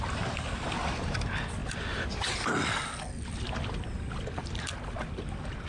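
Steady wind on the microphone and water against a fishing boat's hull, with one brief louder swish about two and a half seconds in and a few light clicks.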